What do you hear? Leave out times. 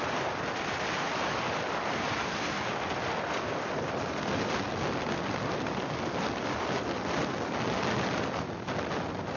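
Strong cyclone wind buffeting the microphone in a steady loud rush, with rough surf breaking beneath it.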